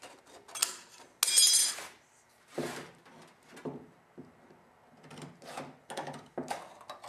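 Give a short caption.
Hand tin snips clipping the corners off a thin sheet-metal panel: sharp metallic snips and rattles of the flexing sheet, coming in several short clusters with pauses between.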